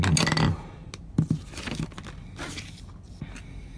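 A sheet of paper rustling as it is slid across and laid flat on a desk: one loud crisp rustle in the first second, then a click and a few softer rustles as it is settled.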